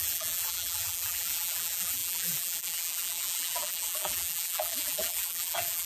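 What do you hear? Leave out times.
Button mushrooms and halved tomatoes sizzling steadily as they fry in butter in a nonstick frying pan.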